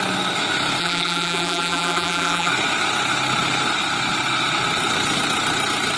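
Mahindra tractor's diesel engine running steadily as its front loader bucket pushes a heap of soil.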